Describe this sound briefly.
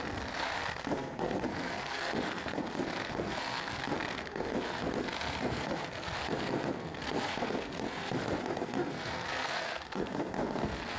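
Fireworks display: aerial shells bursting with dense crackling, many sharp pops and bangs in quick, unbroken succession.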